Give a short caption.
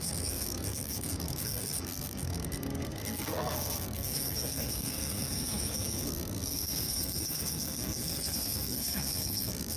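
Spinning reel being cranked steadily with a fine high-pitched whir while a hooked trout is reeled in.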